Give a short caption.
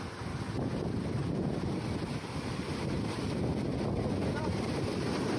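Surf breaking and washing over coastal rocks, with wind buffeting the microphone.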